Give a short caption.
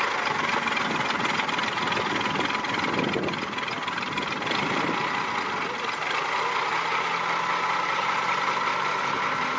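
Diesel engines of heavy road-construction machinery running steadily.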